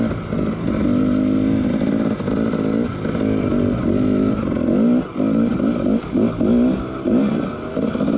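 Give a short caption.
Dirt bike engine being ridden along a rough singletrack.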